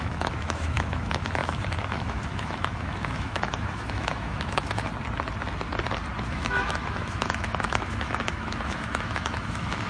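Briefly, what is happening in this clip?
Steady rain falling, a dense patter of many small drop ticks that keeps an even level throughout, over a low rumble.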